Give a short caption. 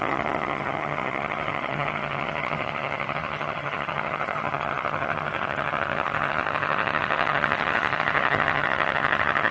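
Union Pacific 844, a 4-8-4 steam locomotive, approaching at speed, its running noise growing louder and hissier as it nears. Its steam whistle sounds a chord of several notes.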